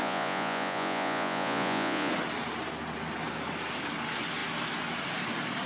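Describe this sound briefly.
Mountain stream of the Oirase Gorge rushing in a steady, loud hiss of water.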